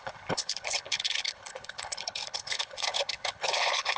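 Scissors snipping through magazine paper in short cuts: a run of quiet, irregular small clicks starting about half a second in.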